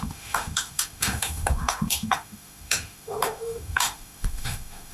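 Freshly made fluffy slime of clear glue, shaving foam and boric acid being kneaded and pressed by hand on a tabletop, giving irregular sharp clicks and pops, a few a second.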